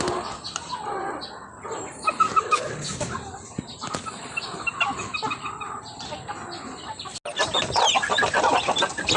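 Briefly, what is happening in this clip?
A flock of chickens clucking and calling in quick overlapping bursts as they crowd to feed.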